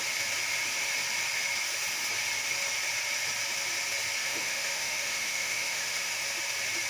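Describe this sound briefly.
Large sawmill band saw running steadily, an even hiss with a high whine that holds without change.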